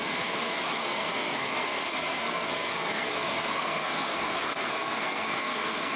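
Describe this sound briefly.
Graco airless paint sprayer running steadily, the spray gun hissing as it atomises paint onto a wall, with a faint steady whine.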